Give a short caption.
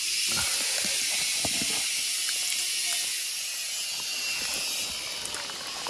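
Steady high hiss of forest ambience, with a few light knocks and leaf rustles as a leaf-wrapped bamboo cooking tube is handled.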